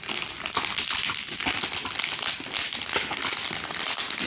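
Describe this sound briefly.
Polythene wrap crinkling as it is pulled off a smartphone.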